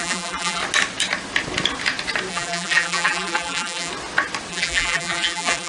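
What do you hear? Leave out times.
Irregular clicks, snaps and knocks of hard plastic vacuum-cleaner housing and wiring connectors being handled and prised apart by hand, with louder clusters of clicks a few times.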